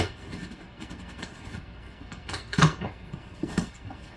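Cardboard box being handled and its taped flaps pulled open: a sharp knock just after the start, then scraping and rustling of cardboard with a few knocks, loudest near the middle.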